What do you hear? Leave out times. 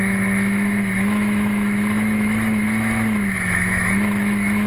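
SYM Quadlander 300 ATV's single-cylinder four-stroke engine running under way on a gravel track.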